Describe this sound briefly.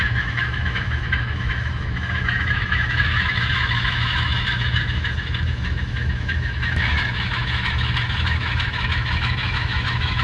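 Factory sound decoder of an HO scale Atlas ALCO diesel locomotive playing a steady diesel engine sound through the model's small speaker as the locomotive shoves a cut of freight cars.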